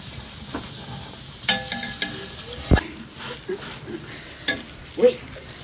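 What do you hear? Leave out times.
Steel ladle stirring and scraping melting ghee in a metal pot, with clicks against the pot.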